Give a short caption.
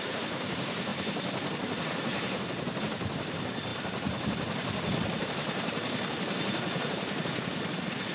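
Boeing CH-47 Chinook helicopter's tandem rotors and twin turboshaft engines running at ground power while it taxis. Loud, steady rotor noise with a thin, steady high turbine whine over it.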